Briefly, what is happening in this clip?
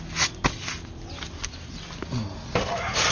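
Disposable aluminium foil pan being handled and slid under the car: a few light taps.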